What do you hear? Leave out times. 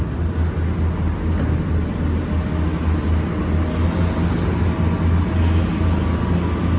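Heavy diesel trucks running with a steady, deep engine rumble.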